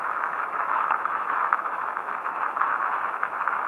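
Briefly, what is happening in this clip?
Mountain bike riding over a rough forest trail with patches of snow.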